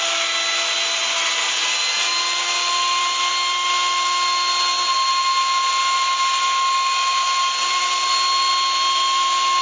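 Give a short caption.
CNC router spindle whining steadily as a 1/4-inch end mill rough-clears a pocket in aspen, over a haze of cutting noise.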